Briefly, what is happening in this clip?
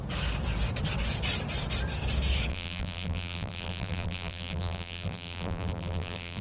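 A paintbrush scrubbing paint onto paper in a quick, irregular run of strokes, each one a short scratch.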